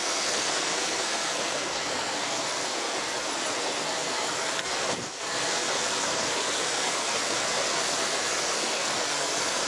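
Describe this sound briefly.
A 980 self-propelled forage harvester with a 12-row head chopping corn for earlage: a steady, dense rush of engine, cutterhead and crop flow.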